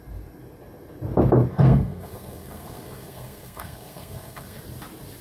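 A spoon stirring stew in a stainless-steel pot on a portable gas burner, with light clinks and knocks against the pot. Two louder clunks come about one and a half seconds in, followed by a faint steady hiss.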